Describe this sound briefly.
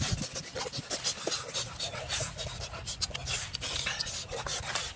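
Scraping of a blade inside a hollowed-out watermelon rind as the flesh is dug out: a rapid run of short, uneven scraping strokes over a steady low hum.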